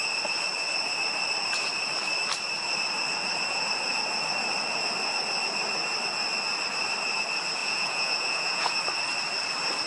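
Steady insect chorus in tropical forest: a continuous high-pitched drone in several bands over a fainter hiss, with a few faint ticks.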